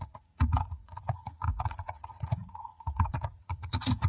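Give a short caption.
Typing on a computer keyboard: quick key clicks in irregular runs.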